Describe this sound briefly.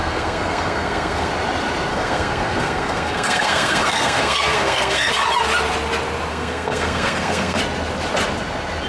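Diesel-hauled container freight train rolling slowly past: a steady rumble with high, held wheel-squeal tones and occasional clacks of wheels over rail joints.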